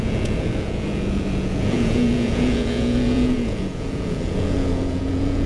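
Motorcycle engine running at road speed under heavy wind rumble. Its pitch rises a little about two seconds in, drops back near four seconds, then holds slightly higher.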